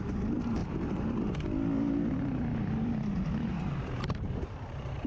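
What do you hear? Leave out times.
Off-road race motorcycle engine being ridden hard.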